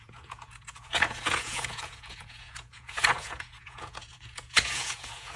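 Paper pages of a diary being turned and handled: several short rustles and flips.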